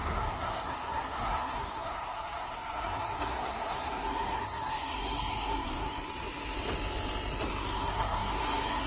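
Finlay mobile block-making machine's engine running steadily: a constant low rumble with a steady whine above it.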